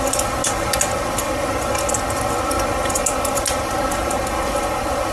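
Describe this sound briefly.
About a dozen faint, irregular small clicks and ticks as a scale-model wire-spoke wheel is pressed and turned in the fingers, its parts and loose spoke pins clicking against one another while the wheel is snapped together.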